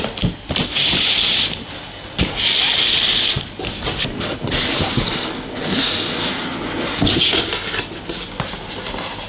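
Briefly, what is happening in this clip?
Cardboard packaging being handled and opened: boxes and lids scraping and sliding, paper and card rustling and crinkling, with scattered small knocks.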